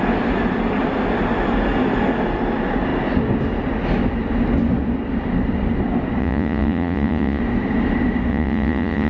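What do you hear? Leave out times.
Škoda Varsovia metro train heard from inside the passenger car while running: a loud, steady rumble of wheels on rail with a high whine held on one note.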